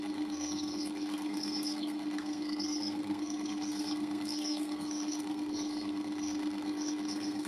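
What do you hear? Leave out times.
Young chicks peeping: many short, high chirps that drop in pitch, scattered over a loud steady machine hum.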